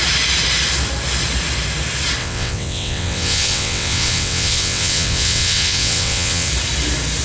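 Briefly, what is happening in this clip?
Gravity-feed airbrush spraying green paint: a continuous hiss of air that swells and eases as the trigger is worked, over a steady low hum.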